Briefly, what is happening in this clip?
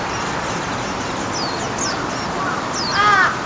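Crows cawing in runs of short, repeated calls.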